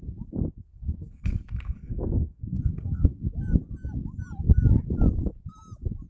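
Young puppies yipping and squealing in rough play: a run of short, high yips about three a second through the second half. Low thumping and rumbling sounds underneath.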